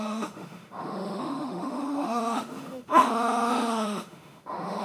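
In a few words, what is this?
dog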